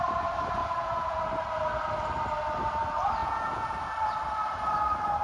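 Fire engine siren sounding as the engine drives away, its tone sliding slowly lower through the whole stretch, over street traffic rumble.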